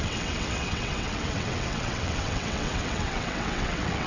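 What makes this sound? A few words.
siren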